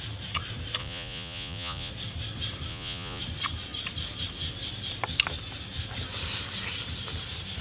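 Close-up eating sounds from chewing roasted chicken leg: wet smacking and small crunchy clicks at irregular intervals, the sharpest about five seconds in. A steady high-pitched drone runs underneath.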